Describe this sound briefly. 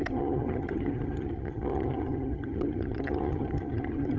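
Norco Range 7.1 full-suspension mountain bike ridden down a dry dirt singletrack: a steady rumble of tyres over dirt and leaf litter with wind on the microphone, and frequent sharp clicks and knocks as the bike rattles over bumps and roots.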